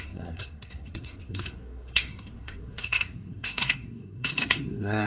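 Sharp metallic clinks at irregular intervals, some ringing briefly: a spoke wrench knocking on the steel spokes and nipples of a motorcycle wheel while the spokes are tightened to true the rim.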